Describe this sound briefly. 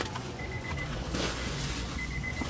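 Bubble wrap and plastic packaging crinkling and rustling in a few short bursts as an LED light panel is unwrapped, over a low steady hum.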